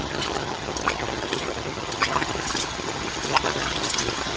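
Steady heavy rain, with water scooped by hand from a basin and splashed over feet in rubber clogs: a few sharp splashes and drips stand out over the rain.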